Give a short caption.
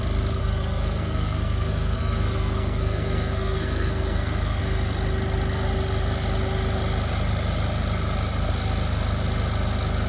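CP UTE electric multiple unit moving slowly past at close range: a steady low rumble and electrical hum from its running gear and traction equipment.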